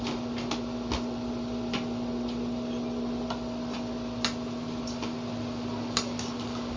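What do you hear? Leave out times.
A steady electrical hum from a room appliance running, with scattered light clicks and taps from people eating duck by hand, chewing and handling bones and a spoon.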